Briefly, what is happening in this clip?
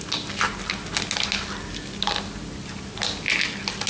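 Xoloitzcuintli dog eating from a plastic slow-feeder bowl: irregular crunching and chewing of dry kibble mixed with raw mince, with sharp clicks as it bites at the food.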